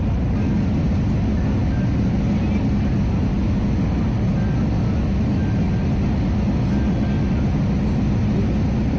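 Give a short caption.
Steady engine and airflow noise inside the cabin of an Airbus A320-family airliner descending on final approach, with a constant low hum.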